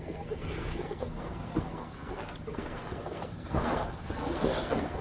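Wind buffeting the microphone over the wash of river water at the bank, with a louder gust about three and a half seconds in.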